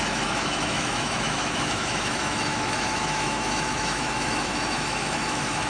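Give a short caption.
Machinery of a waste-oil vacuum distillation plant running steadily.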